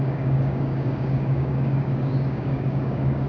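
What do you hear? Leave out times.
Steady low machine hum, an unchanging drone that holds at one level.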